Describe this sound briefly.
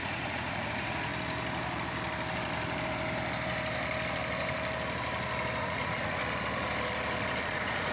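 Massey Ferguson 9500 tractor's diesel engine running steadily as it pulls a duck-foot tiller through the field.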